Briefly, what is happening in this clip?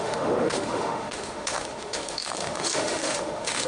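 Shards of old china plates cracking and crunching under stomping Timberland boots.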